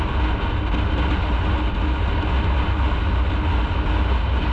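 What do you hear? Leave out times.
Motorcycle riding along at a steady pace: engine and road noise run loud and even, with a strong low rumble underneath.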